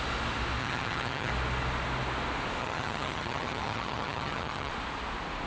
vancouver, expo blvd, tunnel at bc place
4 way traffic rushing through a tunnel at bc place in the early afternoon
soundmap international
social ambiences/ listen to the people - in & outdoor nearfield recordings